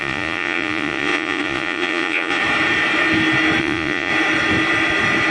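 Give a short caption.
Motor-driven three-roll plate bending machine running steadily as it rolls a metal sheet into a curved shell.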